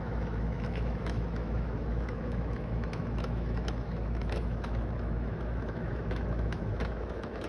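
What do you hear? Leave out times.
O gauge model train rolling along its track: a steady low rumble with many quick clicks of wheels over rail joints.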